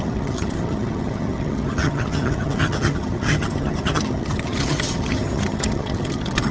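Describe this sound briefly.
Fountain pen nib scratching on paper as Chinese characters are written: short, irregular strokes in quick clusters with brief pauses between characters.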